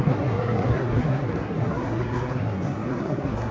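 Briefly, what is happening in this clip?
Outdoor riverside city ambience: a steady wash of engine and traffic noise.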